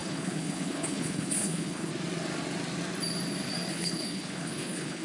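Steady low hum of a running engine, with a few faint high chirps about two and a half to four and a half seconds in.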